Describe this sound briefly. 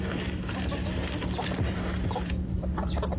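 Chickens clucking softly, with a few light knocks and a steady low hum underneath.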